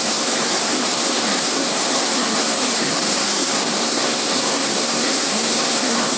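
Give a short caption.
Compressed-air paint spray gun hissing steadily as it sprays paint.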